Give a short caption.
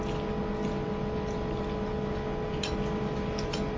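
Small irregular clicks and squishes of fingers mixing rice on a plate and of chewing, over a steady background hum.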